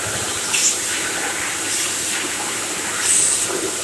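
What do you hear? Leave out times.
Dyson Airblade AB03 hand dryer running with a hand held in its slot: a loud, steady rush of air over a high whine, broken by irregular short sharper bursts of hiss.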